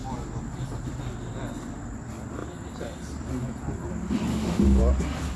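Indistinct voices of people talking at a distance over a steady low hum. A louder voice comes with a low bump about four and a half seconds in.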